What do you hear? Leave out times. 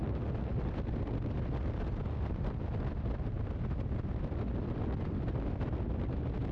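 Freefall airflow rushing over a camera microphone: a loud, steady wind roar heavy in the low end, the sound of a skydiver falling at speed.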